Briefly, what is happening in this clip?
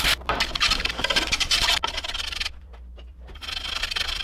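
A hand woodworking tool rasping and shaving across a laminated wooden kayak paddle blade in many quick, short strokes.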